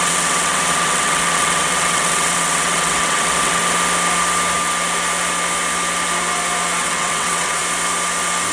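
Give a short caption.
Tormach CNC mill spindle running at high speed, a small end mill cutting aluminium: a steady high whine over a hiss, unbroken throughout.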